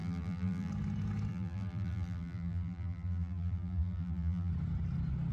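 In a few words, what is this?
tractor engine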